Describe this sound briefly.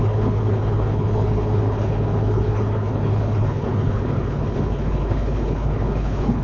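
A 2008 Subaru Impreza's flat-four (boxer) engine starting from cold, heard from inside the cabin.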